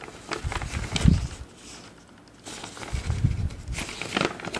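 Pages of an old paper booklet being handled and turned, with dry paper rustling in two spells and a short lull in the middle.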